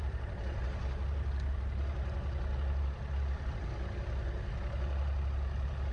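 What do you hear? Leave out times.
Small fishing boat's outboard motor running steadily, a low, even rumble.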